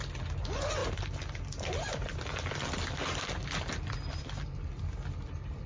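Clear plastic saree catalog bags crinkling and rustling as they are handled and opened, with a few louder crackles about two seconds in and again about three and a half seconds in.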